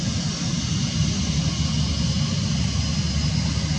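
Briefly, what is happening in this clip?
Airbus A320-family airliner's twin turbofan engines running at low thrust as it rolls slowly along the runway: a steady low rumble with a hiss and a faint thin whine.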